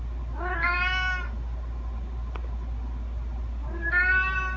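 Domestic cat meowing twice, each meow under a second long, the second about three seconds after the first.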